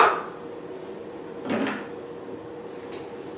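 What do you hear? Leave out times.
Handling clatter: about six light knocks as a plastic bowl and tools are set down and picked up.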